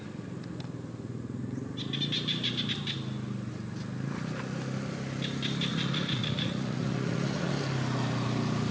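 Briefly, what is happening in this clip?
A motor vehicle passing.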